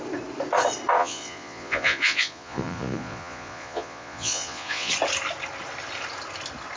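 Drip coffee maker being set up by hand: sharp clicks and knocks of its plastic lid and glass carafe, then a brief liquid pouring sound about two-thirds of the way through.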